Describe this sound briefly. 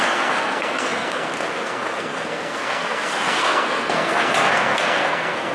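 Ice hockey game in play in an indoor rink: sticks, puck and bodies knock and thud against the boards in frequent sharp impacts, under a continuous hubbub of players' and spectators' voices.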